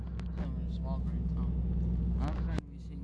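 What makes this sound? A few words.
car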